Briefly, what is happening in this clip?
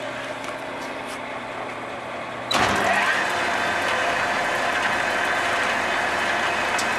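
Time-Saver Speed-Belt wide-belt sander with its machinery running: a steady hum with a few clicks.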